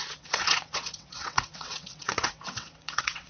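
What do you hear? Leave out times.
Paper and clear tape crinkling and rustling in irregular handled bursts, with short quiet pauses.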